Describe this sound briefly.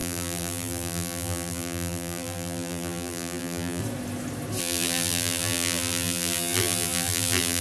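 Chopped chili, garlic and ginger sizzling in hot oil in a nonstick wok, stirred with a wooden spatula.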